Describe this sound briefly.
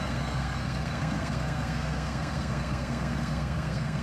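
Case IH Steiger 9330 four-wheel-drive tractor's diesel engine running while it pulls a triple hay merger.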